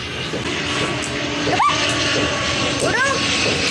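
Twin-engine turboprop airliner flying low overhead, a steady drone that grows louder. Children call out briefly over it.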